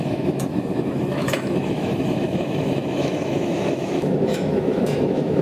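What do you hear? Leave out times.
Propane gas forge burner roaring steadily, with a few metallic clinks.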